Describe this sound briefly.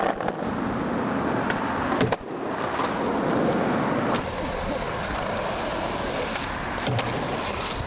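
Skateboard wheels rolling on pavement, a steady loud rumble broken by a few sharp clacks of the board.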